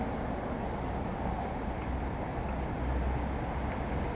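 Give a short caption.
Steady, noisy background rumble with no clear voices.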